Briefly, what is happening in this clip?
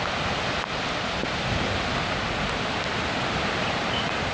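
Steady hiss of heavy rain and floodwater streaming across a road, with scattered sharp ticks of drops.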